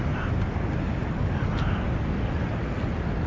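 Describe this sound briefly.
Steady rush of fast-flowing spillway tailwater with wind buffeting the microphone, heavy at the low end.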